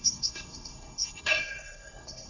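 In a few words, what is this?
bell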